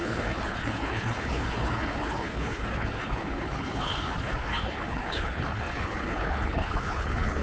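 Steady road traffic noise from cars passing on a busy multi-lane highway, a continuous wash of engine and tyre sound with a deep rumble underneath.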